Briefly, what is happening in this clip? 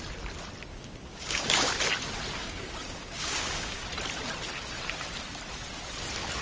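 Sea water lapping and splashing against shoreline rocks, with wind buffeting the microphone as a steady low rumble.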